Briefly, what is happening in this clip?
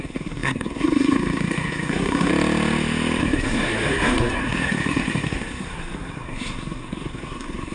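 Dirt bike engine running under way, heard from a helmet-mounted camera, its pitch rising and falling as the throttle opens and closes.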